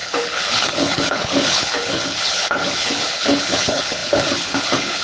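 Ground onion, ginger and garlic paste sizzling in hot oil in a metal pot, stirred with a perforated steel spatula that scrapes the pan bottom in quick repeated strokes over a steady frying hiss.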